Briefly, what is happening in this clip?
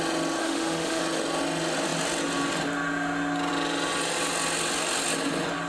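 A turning tool cutting a spinning bocote pendant blank on a wood lathe. A few light taps over a low hum come first.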